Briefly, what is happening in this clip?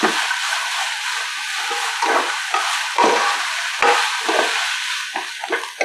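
Sliced onion frying in hot oil, sizzling as a spatula stirs it with repeated scrapes.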